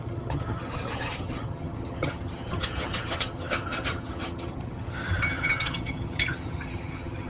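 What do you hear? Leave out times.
A paintbrush rubbing and dabbing paint on a canvas, faint.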